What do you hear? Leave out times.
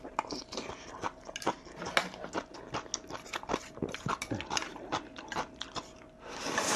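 Close-miked mukbang eating of kimchi ramen with dumplings and ham: steady wet chewing and lip smacks.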